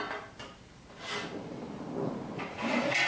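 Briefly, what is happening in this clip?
PVC tubes being pushed and slid into the holes of a gray model side plate: irregular short knocks and scrapes of plastic parts being handled.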